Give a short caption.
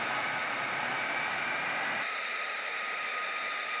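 F-35B Lightning II jet turbine running on the ground.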